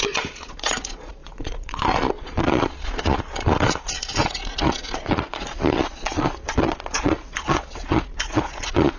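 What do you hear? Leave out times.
Hard ice being bitten and chewed.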